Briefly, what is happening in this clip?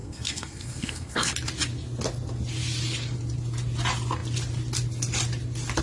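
Trading cards being handled and slid into plastic sleeves and rigid top loaders by gloved hands: scattered light clicks, scrapes and rustles of card and plastic, over a steady low hum.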